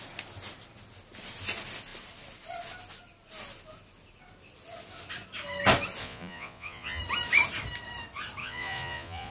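Newborn puppies squeaking and whimpering while nursing: a few faint calls early, then a quick run of short high-pitched squeaks in the second half. A single sharp knock about five and a half seconds in.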